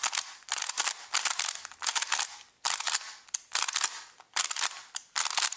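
Plastic Skewb puzzle being turned fast with finger tricks, sledgehammer moves done over and over: its pieces click and clack in short rapid runs, about two a second.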